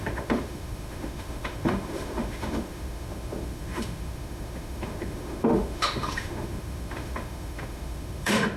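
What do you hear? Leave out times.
Handling of a snowblower's plastic push-button starter switch housing: scattered clicks, knocks and rattles as it is worked loose and pried open.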